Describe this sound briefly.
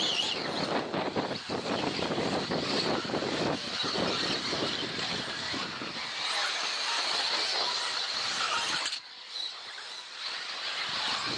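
Radio-controlled 4WD off-road buggies racing, their electric motors whining up and down as they accelerate and brake, with a busy clatter from the cars on the track.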